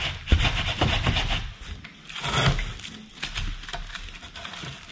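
Plastic wrapping and cardboard packaging rustling and crinkling as wooden garden furniture is unpacked, with scrapes and a sharp knock about half a second in.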